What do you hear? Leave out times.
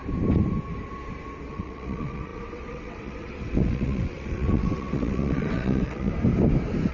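Train running past, with a steady whine and irregular heavy knocks throughout.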